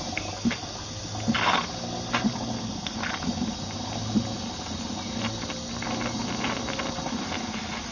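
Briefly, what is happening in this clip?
Cotswold Heritage Perseus single-cylinder model steam engine turned over slowly by hand on a little steam, to warm the cylinder. It hisses and splutters wetly as condensate is blown through, with many small clicks.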